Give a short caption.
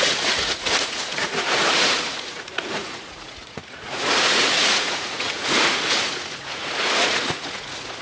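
Dry fallen leaves rustling in swells as they are scooped and pushed aside by hand.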